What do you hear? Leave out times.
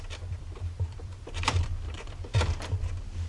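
Plastic steering-column trim on a Jeep Cherokee XJ clicking and knocking as the shroud is worked loose around the tilt-steering lever.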